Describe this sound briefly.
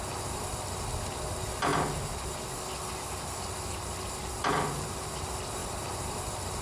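Steady hiss of water spraying under pressure from a Hüdig Iromat II TD hose-reel irrigation system, with a faint steady hum.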